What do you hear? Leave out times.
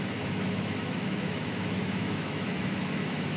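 Steady engine hum aboard a small river car ferry, low and even in pitch.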